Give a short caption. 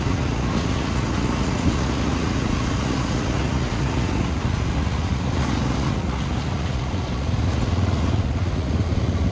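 Motorcycle engine running steadily under way, with wind and tyre noise from riding, heard from the rider's position.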